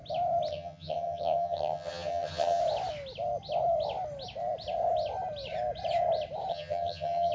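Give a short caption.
A caged decoy dove cooing over and over in short low phrases.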